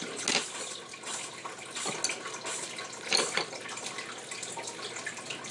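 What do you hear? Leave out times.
A small piece of paper being handled and folded on a wooden tabletop: a faint rustle with four sharp taps.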